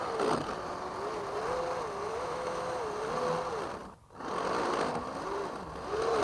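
Traxxas X-Maxx RC truck's electric motor whining, its pitch stepping up and down with the throttle while the truck barely moves: the slipper clutch is slipping and the drive is not reaching the wheels. The sound cuts out briefly about three and a half seconds in.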